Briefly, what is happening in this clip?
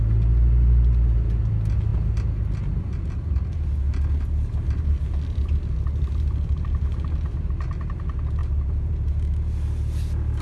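Vehicle engine and road noise heard from inside the cabin.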